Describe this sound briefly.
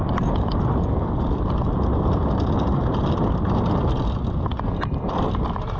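Mountain bike riding along a dirt trail: a steady low rumble of tyres and air, with scattered sharp clicks and rattles from the bike.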